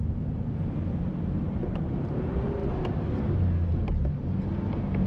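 Off-road SUV's engine running steadily under load as it climbs a muddy rock ledge, with a few sharp knocks about two, three and five seconds in.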